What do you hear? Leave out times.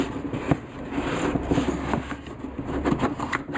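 Handling noise as knit sneakers are turned and pulled open in a cardboard shoe box: rubbing and rustling with many small knocks and clicks.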